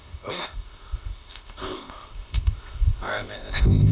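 A man gasping and grunting with effort in a few short breaths as he hauls himself up out of a tight crack between boulders, over a low rumble.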